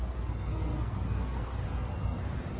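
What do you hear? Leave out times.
Steady ambient rumble, deep and even, with a few faint ticks and no clear single source.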